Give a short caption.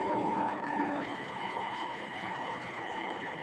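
Electric train heard from inside the carriage.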